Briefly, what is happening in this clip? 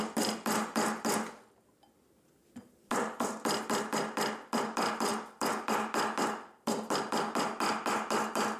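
Mallet tapping a gold ring band around a steel ring mandrel to round it to finger size.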